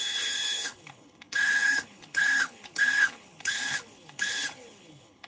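Small brushed DC drive motor of a child's battery ride-on car, run from a replacement remote-control receiver board, whirring in about eight short bursts. Each burst rises and then falls in pitch as the motor spins up and slows, one for each press of the remote's drive control. It shows the receiver is working.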